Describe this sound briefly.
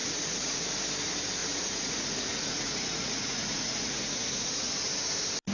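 Belt filter press running as it dewaters sand-washing slurry: a loud, steady hiss with a faint hum beneath.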